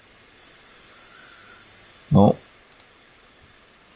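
Two quick computer mouse clicks, a split second apart, about three seconds in, just after a short wordless hum of the voice. The rest is near silence in a small room.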